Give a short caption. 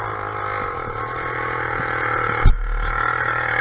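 Small motorized-bicycle engine running as the bike rolls along and slows.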